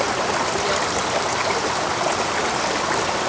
Rottenwood Creek Trail, Atlanta, GA, USA - Small Stream
This is a small stream that flows under part of the Rottenwood Creek Trail and into the river. The recorder was placed to the side of the trail right next to the stream. You can hear the water flow right to left, as well as some people people walking on the right.
This audio was recorded with the unidirectional mics of the Tascam Dr-100mkiii. Minor EQ was done to improve clarity.